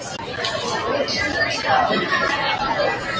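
Crowd chatter in a gymnasium: many spectators talking at once, with no single voice standing out.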